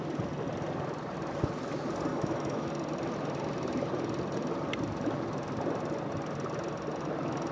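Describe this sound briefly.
Boat's outboard motor running steadily with the boat under way, its low engine tone mixed with the rush of wind and water.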